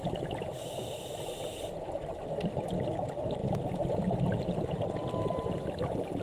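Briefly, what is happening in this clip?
Scuba diver breathing through a regulator, heard underwater: a muffled bubbling rumble that swells and fades.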